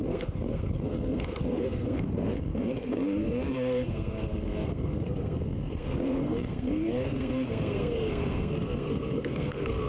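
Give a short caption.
Two-stroke Honda dirt bike engine, heard from a helmet-mounted camera, revving hard and falling back over and over as the throttle opens and closes through corners and jumps, with a low rumble underneath.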